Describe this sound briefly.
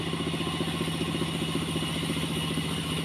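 Engine-driven portable sawmill running steadily as a dried salam log is fed through it and ripped lengthwise.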